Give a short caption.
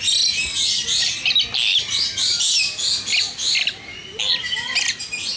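A flock of parrots squawking and chattering without pause, a dense stream of short, high-pitched calls.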